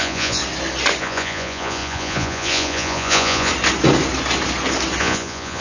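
Wires and plastic flexible conduit being handled and pushed into a circuit breaker panel: scattered clicks and knocks, the loudest about three and a half seconds in, over a steady low hum.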